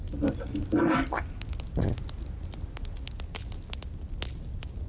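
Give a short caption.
Crackling campfire sound laid over the scene: a steady run of small pops and snaps over a low rumble.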